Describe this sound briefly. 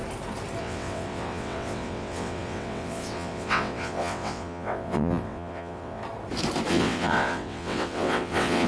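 Water running steadily in the background.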